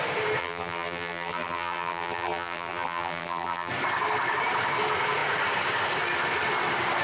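Model train running on a layout track: a steady mechanical rattle with rapid clicking of wheels over the rails. It grows louder about one and a half seconds in and eases off again a few seconds later.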